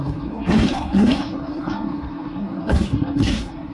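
Sixth-generation Hong Kong tram running on its rails, its wheels knocking over rail joints: two double knocks about two seconds apart, over a steady motor hum.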